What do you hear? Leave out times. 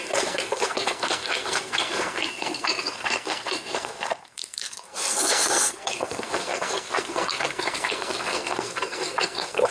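Close-miked eating: steady chewing and biting of rice, kimchi and beef bulgogi, full of small crunches and wet mouth clicks, with a few short pauses.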